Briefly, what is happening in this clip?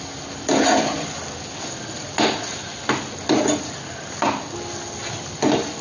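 Chicken pieces in a thick masala sizzling steadily in a frying pan.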